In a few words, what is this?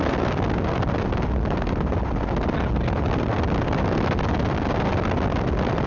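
wind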